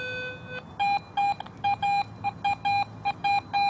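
Garrett AT Pro metal detector's audio: a steady, lower-pitched tone that stops just under a second in, then a rapid string of short, higher-pitched beeps, about four a second, as the search coil sweeps back and forth over a target. The high beeps are the response to a quarter that reads around 85 and stands out among the iron trash signals around it.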